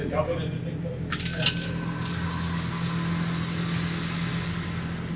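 A few sharp metallic clinks about a second in, then the range's motorised target carrier running as it brings the paper target up the lane, a steady hiss that fades near the end, over a constant low ventilation hum.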